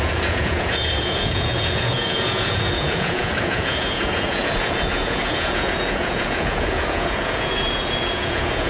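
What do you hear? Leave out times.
Steady low rumble of restaurant room noise, with a few short high-pitched clinks now and then.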